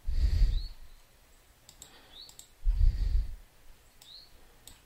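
A few sharp, quiet computer-mouse clicks, spaced unevenly, as a debugger is single-stepped through code. Three soft low puffs of noise come between them.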